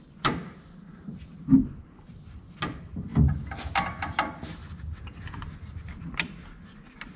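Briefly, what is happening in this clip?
An end wrench on a rusted water pump bolt giving about six sharp clicks and knocks at uneven gaps. The bolt is being worked back and forth to break up the rust on its threads.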